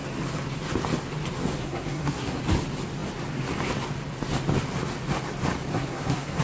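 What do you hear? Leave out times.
Cotton dust bag being handled and unfolded by hand.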